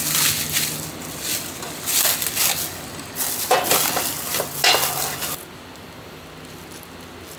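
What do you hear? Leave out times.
Plastic cling film and cloth wrapping crinkling and rustling as they are pulled back from a large steamed rice cake, with several sharper crackles.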